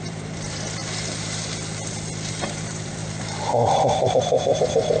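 A sandwich frying in butter in a nonstick pan, with a soft steady sizzle. About three and a half seconds in, a louder run of quick stuttering pulses, about eight a second, lasts for about a second and a half.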